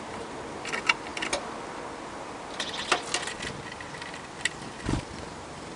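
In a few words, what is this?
car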